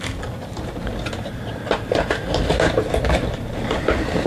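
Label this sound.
card pack wrapper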